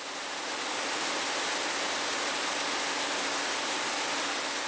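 A steady, even hiss with no rhythm or clicks, swelling during the first second and then holding level.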